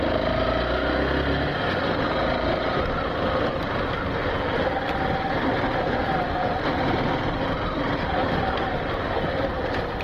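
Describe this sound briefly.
Yamaha Factor 150 motorcycle's single-cylinder four-stroke engine running as the bike is ridden, its pitch wavering up and down with the throttle over a steady rush of noise.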